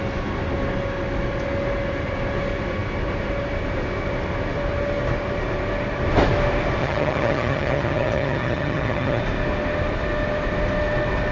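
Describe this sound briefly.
Inside a Class 319 electric multiple unit at speed: a whine from the DC traction motors and gearing climbs slowly in pitch as the train gathers speed, over a steady rumble of wheels on track.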